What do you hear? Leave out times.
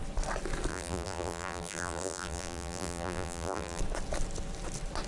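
Close-miked biting and chewing of sauced fried chicken, with crunches of the coating and many small clicking mouth sounds.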